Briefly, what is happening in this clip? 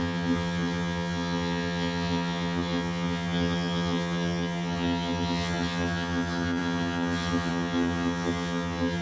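Industrial press machinery running: a steady machine hum made of several steady tones over a constant rushing noise.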